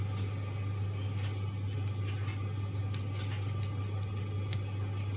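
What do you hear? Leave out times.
Light clicks and taps of a square steel letter punch being handled in the milled slot of a brass bar, over a steady low hum.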